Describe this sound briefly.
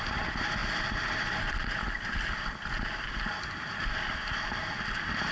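Mountain bike riding fast down a dirt singletrack, heard from an on-board camera: tyres rolling on dirt, the bike rattling and knocking over bumps, and wind on the microphone.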